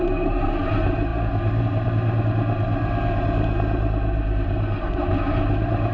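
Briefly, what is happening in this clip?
Farm tractor engine running steadily and close up, driving a Sitrex four-basket rotary hay tedder. Its steady tones shift in pitch now and then as the load and speed change.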